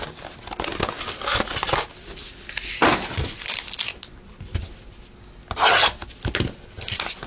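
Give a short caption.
Plastic shrink wrap being torn and peeled off a sealed trading-card box, with irregular rubbing and crinkling of the wrap and cardboard in the hands.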